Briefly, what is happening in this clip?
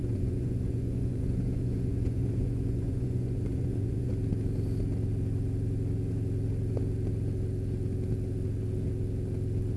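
Touring motorcycle's engine running steadily while riding at cruising speed on a road.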